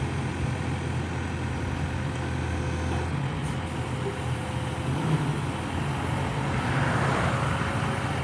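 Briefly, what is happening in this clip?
Yale turbo-diesel forklift's engine running steadily as the forklift is driven about.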